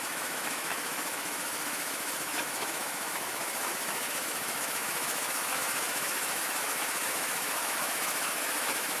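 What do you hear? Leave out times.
A miniature railway train running along its track, heard from an open passenger carriage.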